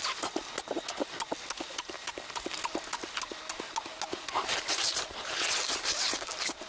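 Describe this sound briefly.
Close-up eating sounds of roasted chicken being torn and chewed.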